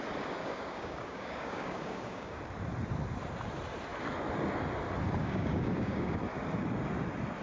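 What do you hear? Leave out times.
Surf washing onto a sandy beach, with wind rumbling on the microphone.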